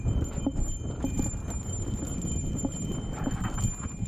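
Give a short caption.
Mountain bike riding over a dirt singletrack: tyres rumbling and the bike rattling over the rough ground, with a high steady ringing tone that comes and goes.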